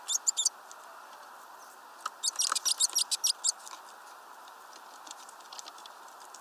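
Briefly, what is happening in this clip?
Great tits and blue tits pecking at a fat ball in a wire spiral feeder.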